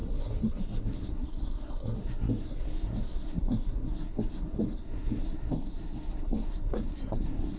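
Writing by hand: a run of short, irregular strokes and taps, about one or two a second, over a steady low room hum.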